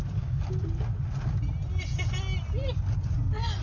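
Camper van driving slowly over a gravel road, heard from inside the cab as a steady low rumble of engine and tyres. Faint voices sound over it.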